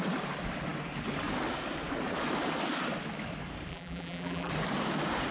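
Small sea waves washing onto the shore in slow swells, with wind buffeting the microphone.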